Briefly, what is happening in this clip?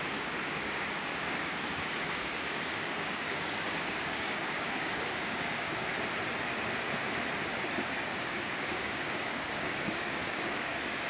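Steady rain falling.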